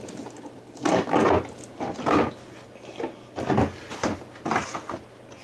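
Cardboard box packaging scraping and rustling, with light knocks, as an RC truck is handled and lifted out of its cardboard insert. There are several short bursts of handling noise about a second apart.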